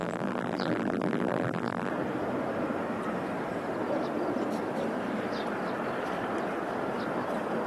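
Steady, low outdoor background noise with small birds giving brief, high chirps now and then.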